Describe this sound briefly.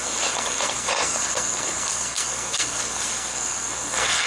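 Hand-pushed carving gouge slicing Alaskan yellow cedar as it hollows a small dish around a raised button.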